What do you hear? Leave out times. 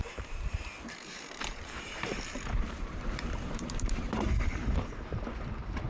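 Mountain bike being ridden on a dirt trail.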